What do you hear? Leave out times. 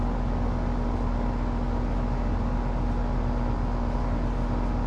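Heat pump outdoor condensing unit running steadily in cool mode, compressor and condenser fan together making a constant hum with a steady low tone.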